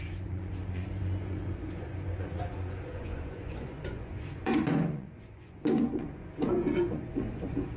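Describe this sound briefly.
Hard clunks and scrapes of a ceramic toilet cistern lid being handled and lifted off.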